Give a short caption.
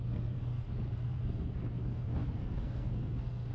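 Nissan Skyline R32 drift car heard on board: the tyres squeal in a long wavering screech while the engine revs rise and fall through a drift.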